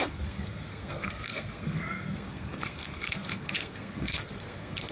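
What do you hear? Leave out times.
Cockatiel grinding its beak: faint, irregular clicks and crunches. Beak grinding is the sound of a relaxed bird settling to rest.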